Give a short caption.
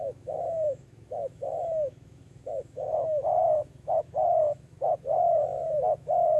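Spotted doves cooing over and over, short rounded coos in quick runs with brief gaps between runs.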